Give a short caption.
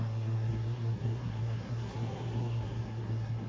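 CrossCountry Voyager diesel multiple unit arriving, its underfloor diesel engines running with a steady low hum that is loudest as the train runs alongside.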